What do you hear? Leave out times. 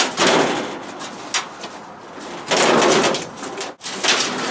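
Thin aluminium shed sheeting on a wooden-framed wall panel scraping and rattling as the panel is shifted into place.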